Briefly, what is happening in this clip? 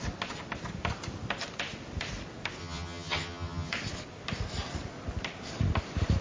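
Chalk on a blackboard as an equation is written out: an irregular scatter of sharp taps and short scratching strokes.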